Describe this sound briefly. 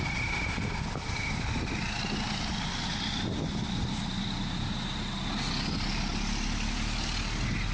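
Road traffic passing close by: a large bus and cars with their engines running, making a dense low rumble.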